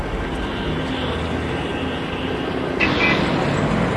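A car driving: a steady low rumble of engine and road noise heard from inside the cabin, turning a little brighter about three seconds in.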